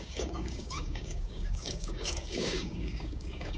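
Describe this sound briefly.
Close, wet eating sounds: chewing and lip smacks, with fingers squishing and mixing rice and curry, in many small irregular clicks.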